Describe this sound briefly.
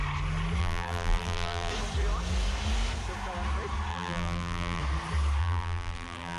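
A car drifting.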